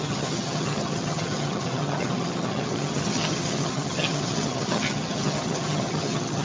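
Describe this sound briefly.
Diced potatoes sizzling as they fry in a non-stick pan, a steady hiss with a few faint clicks.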